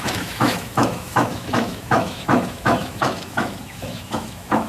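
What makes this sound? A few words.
mortar hoe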